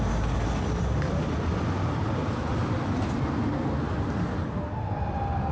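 City street traffic with a tram rolling past: a steady rumble and road noise, joined about four and a half seconds in by a faint steady high tone.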